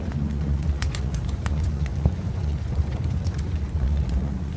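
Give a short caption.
Wood fire crackling, with frequent sharp pops and snaps scattered irregularly over a steady low rumble.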